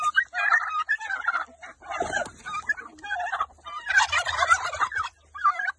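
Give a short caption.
A flock of domestic turkeys calling, rapid overlapping gobbling and clucking that goes on in bursts with short pauses.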